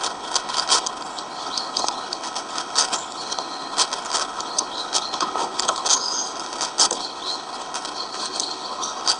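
Red squirrel nibbling at peanuts through a mesh feeder bag: faint scattered clicks and taps, with a few sharper ones a little past halfway. Thin high notes sound briefly now and then in the background.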